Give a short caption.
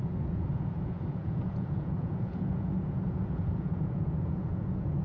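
Steady low rumble of road and engine noise inside the cabin of a car moving in freeway traffic.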